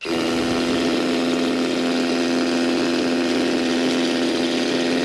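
Hilti Nuron TE 4-22 cordless SDS rotary hammer drill boring a hole into a concrete block in hammer mode. It starts about a third of half a second in, runs steadily at full load for about five seconds, and stops shortly before the end.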